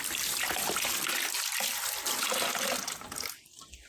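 Water trickling and splashing as hands rinse napa cabbage leaves in a metal basin of water, with small sharp splashes. It dies away about three seconds in and is nearly silent near the end.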